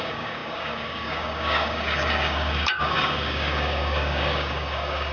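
Steady low background rumble with a faint hiss, and one sharp click about three seconds in.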